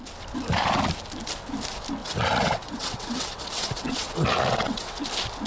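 Horse snorting three times, about two seconds apart, each a short, loud, breathy blast, over soft, regular hoofbeats as it moves around the lunging circle.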